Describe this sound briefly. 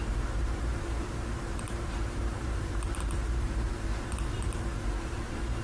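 Computer mouse clicking, scattered single clicks and quick double-clicks, over a steady low electrical hum.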